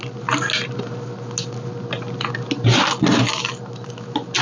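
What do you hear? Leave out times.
Blue chalk crushed and squeezed by hand, the crumbled chunks and powder crunching and crumbling in irregular bursts.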